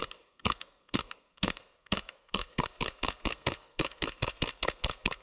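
SSP18 gas blowback airsoft pistol firing semi-auto shot after shot at an airsoft mask. The shots come about twice a second at first and quicken to about four a second about halfway through.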